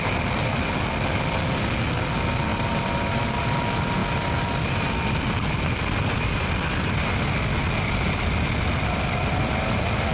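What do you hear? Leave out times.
Open-wheel single-seater racing car's engine at racing speed, heard from the cockpit over rushing wind. Its pitch climbs through each gear and drops back at several gear changes.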